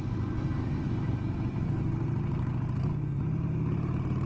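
Harley-Davidson V-twin motorcycle engine running steadily under way, heard from the rider's own seat, a continuous low rumble with wind and road noise over it.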